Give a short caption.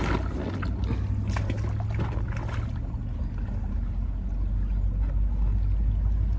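Shallow stream water running over stones.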